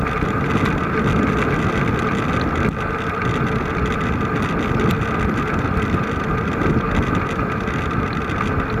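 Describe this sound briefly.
A motor vehicle's engine running steadily with a constant drone, under heavy wind rumble on the microphone.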